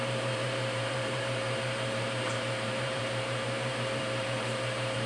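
Steady electrical hum with an even hiss and a faint constant high tone: the background hum of the recording and the running station equipment, with no other events.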